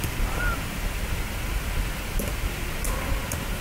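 A few faint, scattered keystroke clicks from a computer keyboard over quiet room tone, as a short command is typed and entered.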